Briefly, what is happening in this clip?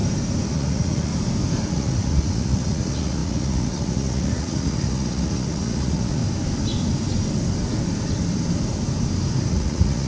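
A steady low rumble at an even level, with a few faint, short high chirps.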